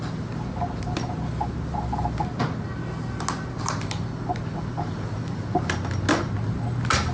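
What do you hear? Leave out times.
Plastic clicks and knocks as a Kenmore DS4020 cordless stick vacuum's clear dust bin and filter are handled and fitted back onto the vacuum body.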